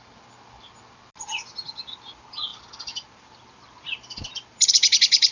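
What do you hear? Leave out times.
Black-capped chickadees calling: many short high chirps.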